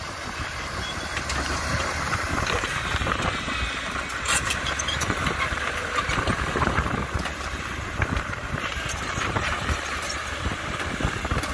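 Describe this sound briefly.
Diesel engine of a Caterpillar tracked hydraulic excavator running steadily under load while the bucket digs, with a few sharp knocks from the bucket in the dirt.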